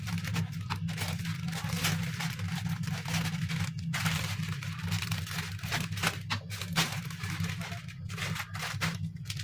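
Plastic instant-noodle packets being handled and snipped open with scissors: a run of short, irregular snips and crinkles, over a steady low hum.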